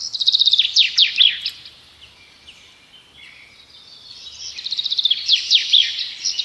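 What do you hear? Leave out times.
A songbird singing.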